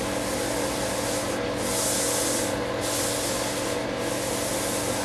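Stylus rubbing across a tablet screen as it draws long strokes, a scratchy hiss broken three or four times by short pauses where the tip lifts.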